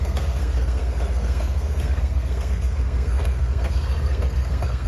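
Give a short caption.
Freight train rolling past at close range.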